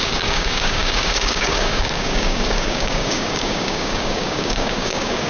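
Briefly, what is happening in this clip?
Bicycle tyres rolling over a gravel path.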